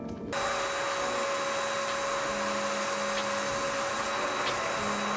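HVLP paint sprayer running, spraying polyurethane: a steady hiss with a fixed whine that starts abruptly about half a second in.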